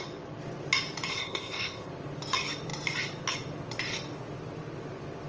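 Metal spoon clinking and scraping against a small bowl as chopped onion is scraped out into a cooking pot: a string of short clinks that stops about four seconds in.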